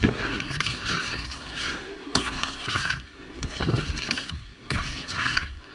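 Stirring chopped Spam into macaroni and vegetables in a stainless steel saucepan: repeated scraping strokes through the food, with a couple of sharp clinks against the pot.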